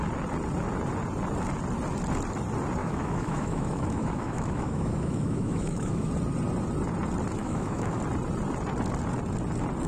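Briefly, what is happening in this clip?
Motorcycle under way, its engine running at a steady pace, with wind noise on the microphone.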